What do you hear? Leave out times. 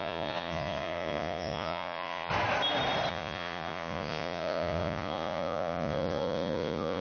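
Basketball bouncing on a hardwood court in a large, echoing sports hall, mixed with players and coaches calling out.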